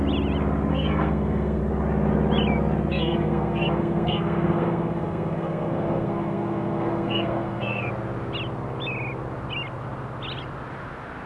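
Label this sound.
bird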